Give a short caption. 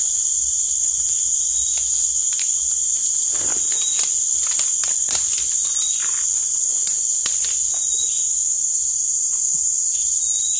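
Steady high-pitched chorus of forest insects, with a dozen or so sharp clicks scattered through it, most of them in the first two-thirds.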